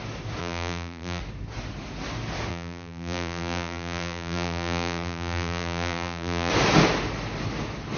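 Intermittent rustling and swishing noises from off-camera, a few seconds apart, with a thump at the very end.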